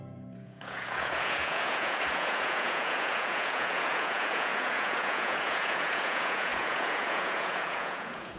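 The last chord of a string orchestra dies away in the hall. Audience applause starts about a second in, holds steady, then fades out near the end.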